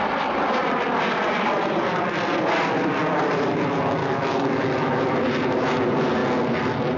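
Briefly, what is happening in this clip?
Twin jet engines of a Sukhoi Su-30 fighter running loud and steady as the aircraft passes, the pitch slowly sinking.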